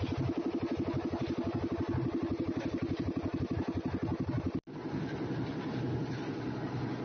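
Engine of a portable drum concrete mixer running steadily with a rapid, even pulse while mixing concrete, broken by a split-second dropout a little past four and a half seconds in.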